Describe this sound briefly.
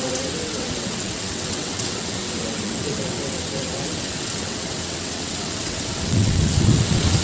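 Heavy rain falling as a steady hiss.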